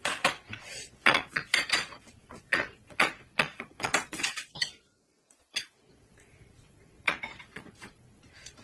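Chopsticks and plates clattering on a dining table: a quick run of clinks and knocks, then, after a short break, a few scattered ones.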